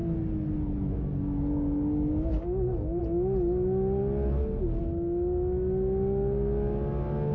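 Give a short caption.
Porsche 911 GT3 RS's 4-liter flat-six running at high revs under hard driving, heard from on board.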